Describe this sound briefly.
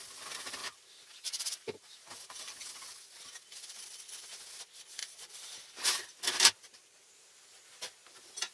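Small table-mounted saw with a reciprocating blade running steadily as it cuts a square opening in aluminium plate.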